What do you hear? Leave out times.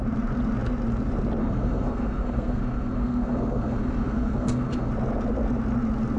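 Wind rushing over the microphone and tyre noise of a bicycle riding along a trail, over a steady low hum.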